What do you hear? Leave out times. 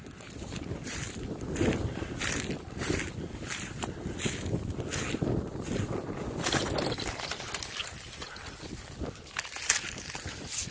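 Footsteps and rustling through dry grass and brush, a run of irregular crackles as the stalks and twigs are pushed through, over wind rumbling on the microphone.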